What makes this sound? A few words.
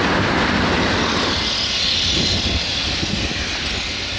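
wind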